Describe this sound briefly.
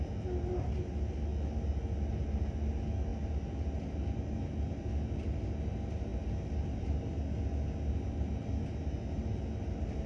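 Steady low rumble of a ship's engines and machinery running, with a faint steady hum over it.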